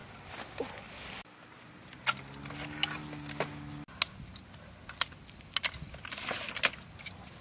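Dry sticks snapping as firewood is broken by hand: a series of sharp cracks about a second apart, the loudest near the end. Earlier, a low steady hum lasts about a second and a half.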